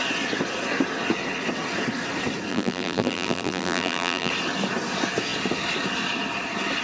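Passenger carriages running on the rails, heard from an open carriage window: a steady rumble of wheels on track with many irregular clicks and knocks, and a thin high squeal from the wheels as the train takes a curve.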